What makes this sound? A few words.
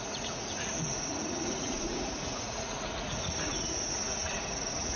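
insects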